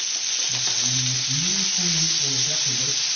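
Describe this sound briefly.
Sausages and vegetables sizzling steadily on a hot plancha griddle while the sausages are brushed with sauce.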